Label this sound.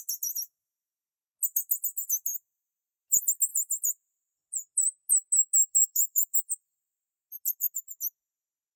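chirping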